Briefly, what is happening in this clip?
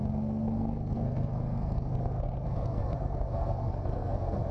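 Motorcycle engine running under load on a mountain climb, its note rising and falling several times, over a steady rush of air.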